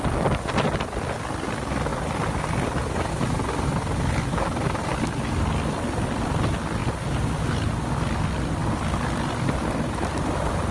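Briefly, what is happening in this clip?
Rescue helicopter hovering low overhead during a cable hoist: loud, steady rotor beat and turbine engine noise.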